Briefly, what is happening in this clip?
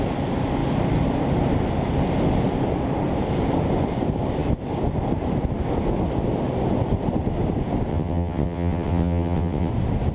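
Steady wind noise buffeting an action camera's microphone on a vehicle moving at road speed, a constant heavy rush with the vehicle's running engine faintly beneath it.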